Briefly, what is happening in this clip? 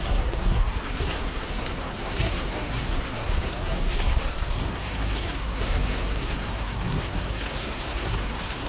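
Heavy rain falling on a moving car's roof and windshield, heard from inside the car as a steady hiss with scattered drop ticks over a low rumble of road and engine noise.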